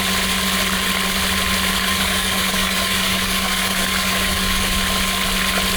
at the pond in a small village of Zlotniki. An artificial pond with a fountain in the center. sound of the splashing water and operating pump. plane flies by. (roland r-07)